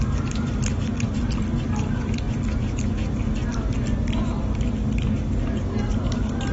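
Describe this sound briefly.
A cat chewing and licking wet pâté cat food: many small, quick, irregular clicks over a steady low hum.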